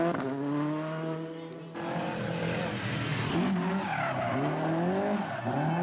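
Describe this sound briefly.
Rally car engine revving hard, its pitch climbing and dropping again and again as the driver works the throttle, with tyre squeal from the car sliding.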